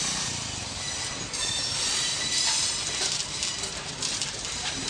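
Train wheels squealing on the rails, several steady high-pitched tones held over a continuous rumble and rattle of rolling railway coaches.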